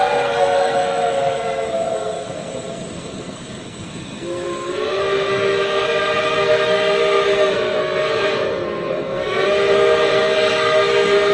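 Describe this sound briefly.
Three-chime steam whistles on geared steam locomotives blowing long blasts that sag and waver in pitch.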